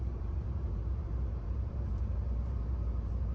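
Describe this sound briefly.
Scania N230UD OmniCity bus's five-cylinder diesel engine pulling under load, heard from inside the saloon.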